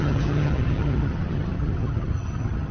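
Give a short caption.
Street traffic: a vehicle passes close by.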